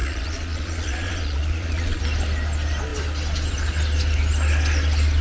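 Birds chirping in the trees, faint short calls scattered throughout, over a steady low rumble.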